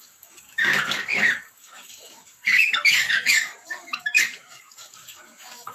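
Hand spline roller pressing rubber spline into the channel of a window screen frame to lock the screen mesh, in short strokes, about five in all, each under a second long.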